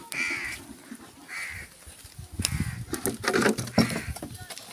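Crow cawing: two short, harsh caws about a second apart, followed by a louder stretch of mixed, jumbled sound through the middle.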